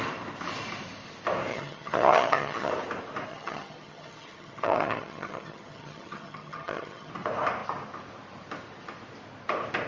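A wooden spatula stirring boiled wheat grains in ghee in a steel pot, giving irregular scrapes and knocks against the pot every second or two.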